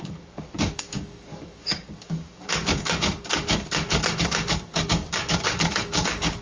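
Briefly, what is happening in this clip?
Royal manual typewriter being typed on: fast runs of keystrokes with typebars clacking against the platen, in bursts with short pauses.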